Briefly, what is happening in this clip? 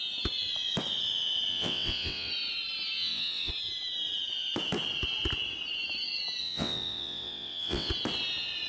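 Fireworks display.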